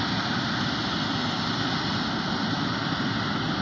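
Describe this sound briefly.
New Holland 8070 combine harvester running steadily under load while cutting wheat, its engine and threshing machinery making a dense, even noise.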